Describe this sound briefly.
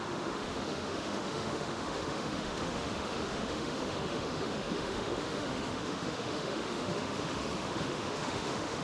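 Mountain stream running high and fast, a steady rush of water over rocks and riffles.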